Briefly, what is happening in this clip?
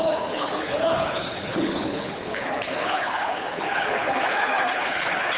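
Live basketball game sound in a gym: a basketball bouncing on the hardwood court, mixed with players' and spectators' voices, all echoing in the large hall.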